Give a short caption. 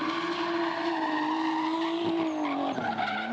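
Drift car's engine revving hard, its pitch climbing and dropping several times as the throttle is worked through the slides, with tyres screeching as the car drifts.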